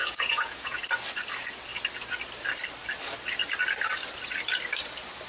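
Water poured in a thin stream from a paper cup into a Keurig coffee brewer's water reservoir, faintly trickling and dripping in small irregular patters.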